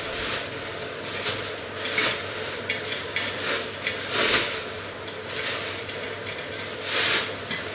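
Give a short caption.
Chicken legs frying in a cast-iron grill pan: a steady sizzle, with fat crackling and spitting at irregular moments.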